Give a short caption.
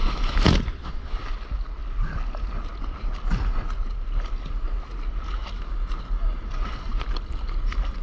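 Sea water rushing and splashing around a soft-top surfboard as it is paddled out through broken waves, with heavy low rumble of water and wind buffeting an action camera's microphone.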